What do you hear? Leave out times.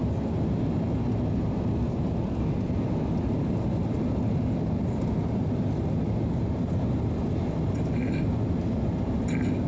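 Steady low rumble of an airliner's engines and rushing air heard inside the passenger cabin during the descent to land.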